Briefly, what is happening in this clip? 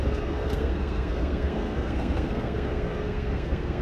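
Steady low rumble of wind and sea at a rocky shore.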